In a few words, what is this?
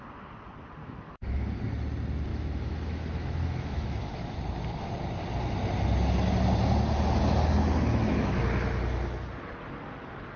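train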